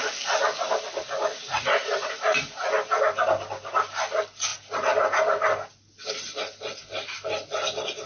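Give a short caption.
Wooden spoon scraping and stirring a butter-and-flour roux around a nonstick saucepan in quick, rhythmic rasping strokes, with short pauses; this is the flour being cooked in the butter for a béchamel sauce.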